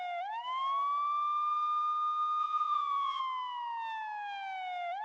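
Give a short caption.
US police car siren sounding its wail tone.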